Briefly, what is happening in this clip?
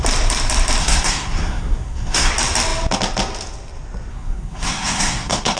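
Airsoft rifles firing in short rapid bursts, a clattering string of sharp clicks; about four bursts.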